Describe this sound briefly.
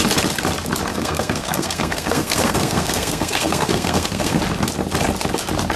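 A flock of young racing pigeons pecking grain off a loft floor: a dense, steady clatter of beak taps and scattered seeds.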